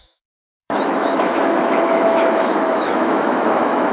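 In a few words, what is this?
golf shot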